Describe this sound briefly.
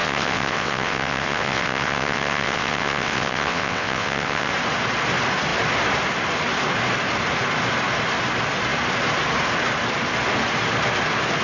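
Heavy hailstorm downpour: rain and hail falling densely and steadily, an unbroken loud hiss that does not let up.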